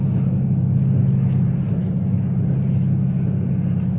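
ZREMB passenger lift car travelling in its shaft: a steady low hum from the drive and the moving car, unchanged throughout.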